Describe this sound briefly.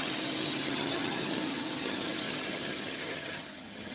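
Pro Stock pulling tractor's turbocharged diesel engine running hard under load down the track.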